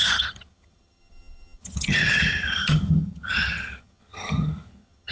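A man's quiet sighs and breaths close to the microphone: about five short breathy exhalations with gaps of near silence between them.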